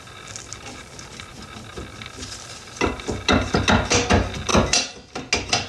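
A Honda Civic wagon's rear brake drum, rocked side to side by hand to work it off the hub and shoes, rattling and clanking. After a quiet start it gives a quick, irregular run of metal knocks over the last three seconds or so as it comes free.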